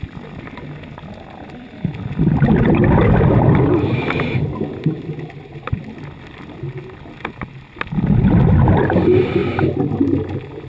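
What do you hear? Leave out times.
Scuba diver breathing underwater through a regulator.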